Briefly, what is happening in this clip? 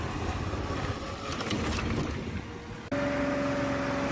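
Small engine of a Tongyang rice transplanter running at a steady speed, a constant drone.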